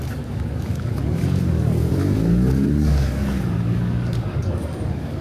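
A motor vehicle's engine passing by, its pitch bending as it goes past, loudest about halfway through and then fading away.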